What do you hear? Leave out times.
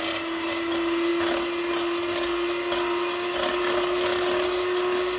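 Electric hand mixer whipping cream in a glass bowl.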